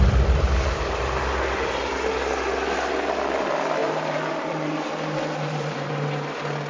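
Single-engine AS350-type helicopter lifting off and climbing away overhead: steady rotor and turbine noise, whose deepest rumble drops away a little past halfway.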